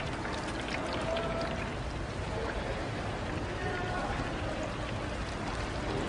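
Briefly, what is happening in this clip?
Hot oil sizzling and crackling steadily as battered green peppers deep-fry.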